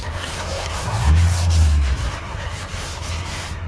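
Scotch-Brite pad scrubbing a wet, soapy plastic door panel in small circles with gritty bleach cleanser, a steady rubbing hiss as it works off sun-damaged plastic. A low hum comes in for about a second near the middle.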